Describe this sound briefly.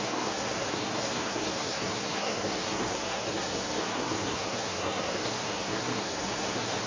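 Waterfall pouring into its plunge pool: a steady, unbroken rush of falling water.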